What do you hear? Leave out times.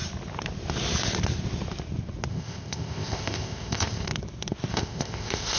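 Small wood-stick campfire crackling, with irregular sharp pops and snaps scattered throughout over a low steady rush.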